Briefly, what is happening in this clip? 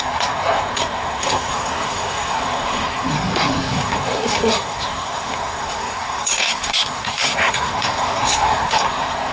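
Hand tools and parts being handled.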